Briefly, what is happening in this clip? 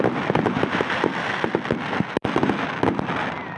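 Aerial fireworks display in a dense barrage: rapid, overlapping bangs and crackle from bursting shells.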